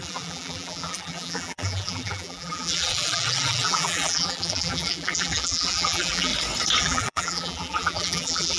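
Batter-coated banana pieces deep-frying in hot oil in a kadai: a steady sizzle with small crackles, growing louder about two and a half seconds in.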